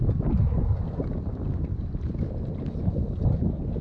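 Wind buffeting the camera microphone, a steady low rumble with scattered small ticks.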